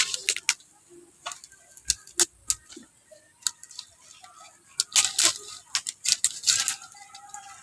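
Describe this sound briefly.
Scattered rustles and sharp clicks.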